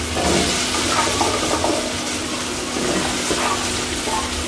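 Steady sizzling of onions, tomato and green pepper frying in a pan.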